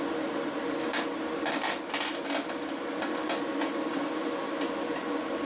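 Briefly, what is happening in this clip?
Solar inverters and their transformer running, a steady hum and whir with several steady tones held throughout.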